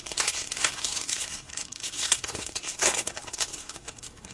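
A foil trading-card pack wrapper crinkling and crackling in the hands as it is twisted and torn open.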